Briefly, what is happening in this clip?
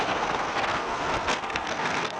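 Storm-force wind blowing hard across the microphone aboard a large tanker in heavy seas, a dense, steady rushing noise mixed with the wash of breaking waves and spray.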